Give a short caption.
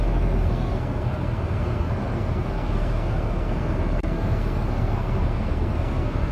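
Parked car running, heard from inside the cabin.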